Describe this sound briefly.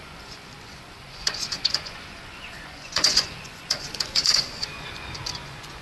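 Scattered light scratches and clicks of a kitten's claws catching in a mesh window fly screen as it climbs.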